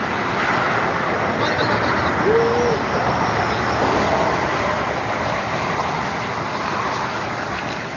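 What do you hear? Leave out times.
Steady outdoor background noise.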